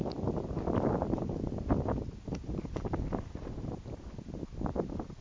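Wind rumbling on the microphone, with irregular knocks and scuffs running through it.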